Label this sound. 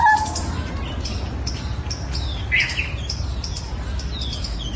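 cat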